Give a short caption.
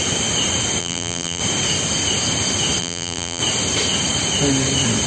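Steady night-time chorus of crickets and other insects, with a repeating chirp.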